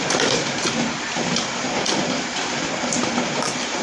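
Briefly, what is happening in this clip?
Close-up eating of chicken noodles: wet mouth clicks of chewing and light clinks of a fork against the plate.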